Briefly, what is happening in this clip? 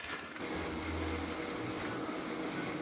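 Foley performance: a rope and loose stones are handled for a rock-climbing scene, giving scraping and a few crunches under a high steady tone.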